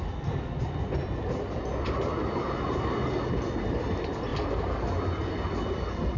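A Hiroshima Electric Railway 1000-series Green Mover LEX low-floor tram runs past close by on a curve, a steady low rumble of its wheels on the rails, with light clicks as the wheels cross the junction's track crossings.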